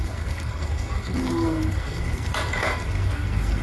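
A pan of chicken in coconut-milk sauce simmering on the stove, with faint bubbling over a steady low hum. About two and a half seconds in come two brief knocks a quarter of a second apart, the second the loudest sound.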